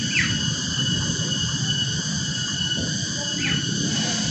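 Cicadas droning steadily in an even, high buzz, with two short falling calls, one just after the start and one about three and a half seconds in.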